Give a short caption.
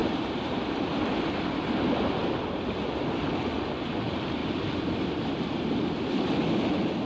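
Sea surf washing and breaking around rocks at the foot of sea cliffs.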